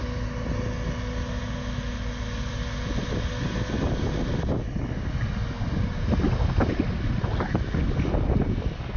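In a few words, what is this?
beet harvester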